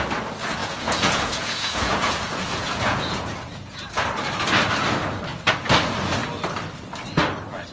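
Sheet-metal shed roof panel being lifted and tipped, its rusted steel sheeting scraping and rattling, with several sharp metallic clanks.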